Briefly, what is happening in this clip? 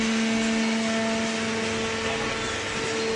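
Horizontal hydraulic cardboard baler's power unit running: a steady machine hum with a held tone over a broad mechanical hiss.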